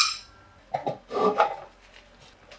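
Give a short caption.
Flat-blade screwdriver working at rusted screws on the steel base of an antique heater.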